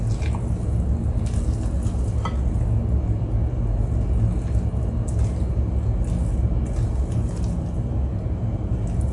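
Silicone spatula stirring thick, wet carrot cake batter in a glass bowl: soft, irregular squelches and scrapes over a steady low hum.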